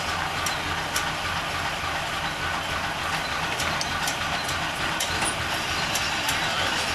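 A crane's diesel engine idling steadily, a low, even hum, with faint light clicks here and there.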